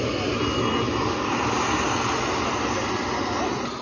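Steady roar of a gas stove burner under a pan of cooking omelette batter.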